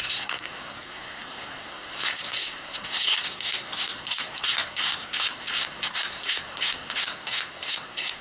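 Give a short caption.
Sandpaper rubbing by hand on the sawn end of a small wooden spindle piece.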